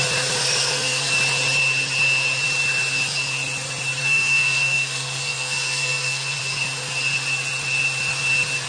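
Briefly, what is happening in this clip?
Electric random orbital sander running on an epoxy resin table top.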